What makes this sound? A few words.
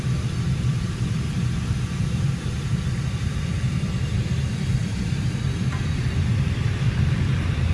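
frying oil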